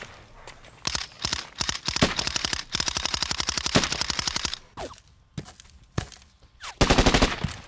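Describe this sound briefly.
Bursts of automatic gunfire in a firefight.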